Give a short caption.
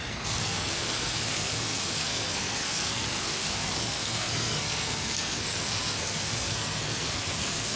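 Heavy rain pouring steadily.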